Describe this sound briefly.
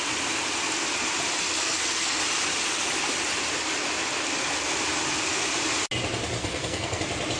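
Steady hiss of heavy rain. After a cut comes a low pulsing rumble, and after another cut a portable engine-driven water pump runs steadily with a rapid even beat, pumping floodwater out through a hose.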